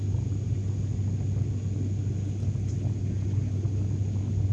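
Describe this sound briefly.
Airliner cabin noise during the climb after takeoff.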